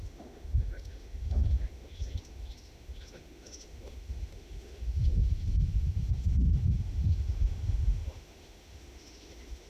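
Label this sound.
wind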